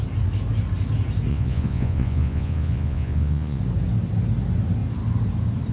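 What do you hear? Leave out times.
Outdoor garden ambience.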